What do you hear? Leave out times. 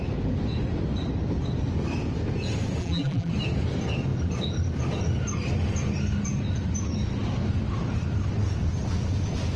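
A CSX mixed freight train's cars rolling past close by, with a steady rumble and the clatter of wheels over the rails. Short, high wheel squeals come and go in the latter half.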